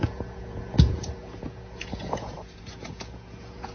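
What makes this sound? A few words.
clicks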